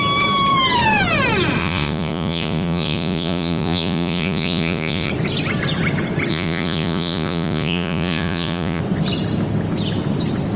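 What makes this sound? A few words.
birds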